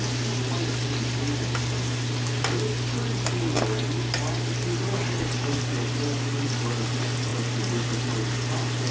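Peas and carrots sizzling in a little oil in a wok as freshly cooked basmati rice is tipped in from a rice-cooker pot, with a few light knocks. A steady low hum runs underneath.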